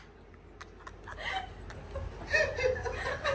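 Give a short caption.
Hearty laughter from a boy and a young woman, coming in fits.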